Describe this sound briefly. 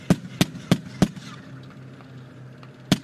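Gunfire on a military training field: sharp shots in quick groups over a low engine hum.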